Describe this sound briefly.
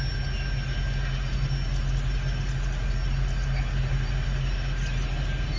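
CSX diesel freight locomotives idling with a steady low rumble, with birds chirping now and then.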